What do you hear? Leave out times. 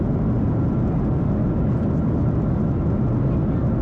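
Steady cabin noise of a Boeing 737-700 in flight, heard from a seat over the wing: a deep, even rush of its CFM56-7B jet engines and the airflow past the fuselage, with a faint steady high hum on top.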